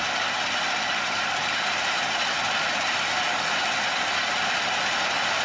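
Massey Ferguson 510 combine running steadily while harvesting soybeans, its engine and the header and threshing machinery making an even mechanical noise.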